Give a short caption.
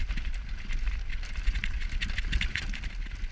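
Road bike juddering over rough cobblestones (pavé): a steady low rumble with a dense, continuous clatter of small rattles from the bike.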